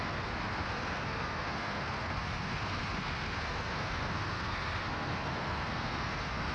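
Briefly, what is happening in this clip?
Steady in-flight noise of a Cessna 140A light plane, heard from its left wing: engine and propeller drone under a constant rush of wind.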